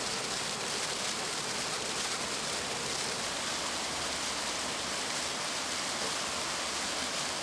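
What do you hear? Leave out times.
Fountain water splashing and falling into a basin.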